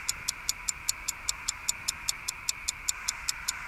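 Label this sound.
clock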